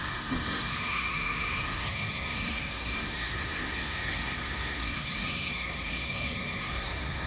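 Cordless electric pet clipper buzzing steadily as it clips the long belly hair of a shih tzu.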